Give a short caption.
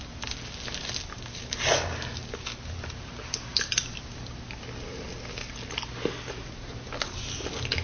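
Close-miked eating sounds: chewing and mouth sounds from mouthfuls of chocolate tiramisu cake, with many irregular sharp clicks.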